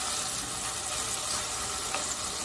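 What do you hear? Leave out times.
Sliced onions and whole spices sizzling steadily as they fry in hot oil in a pan, browning toward golden.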